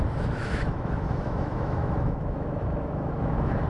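Steady riding noise from a Royal Enfield Classic 350 motorcycle underway: low rumble of its single-cylinder engine and the road with wind on the microphone, and a brief hiss about half a second in.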